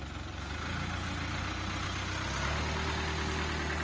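CAT excavator's diesel engine, just started, running at a steady idle; its note and level rise slightly about two-thirds of the way through.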